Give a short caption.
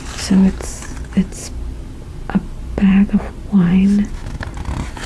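A woman's soft, murmured voice in short broken fragments, too quiet to make out as words, with faint rustles of glossy magazine paper as the pages are handled.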